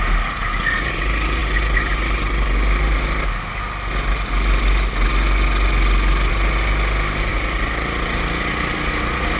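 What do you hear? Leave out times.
Racing kart engine heard onboard at race speed.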